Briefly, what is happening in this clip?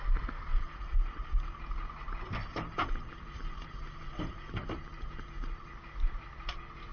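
A vehicle engine idling with a steady hum, under irregular low thumps from movement.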